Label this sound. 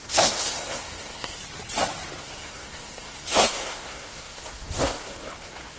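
water splash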